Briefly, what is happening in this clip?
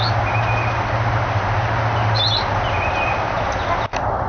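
Male wild turkey gobbling over and over, each gobble a rapid rattling burst.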